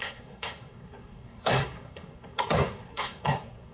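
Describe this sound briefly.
Manual toggle crimping press being worked: two light clicks as the terminal is set in the dies.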